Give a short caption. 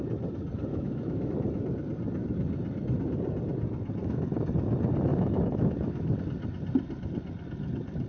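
A boat's engine running steadily with a low drone.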